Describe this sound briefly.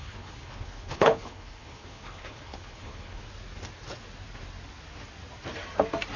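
Wood knocking and clattering as it is handled.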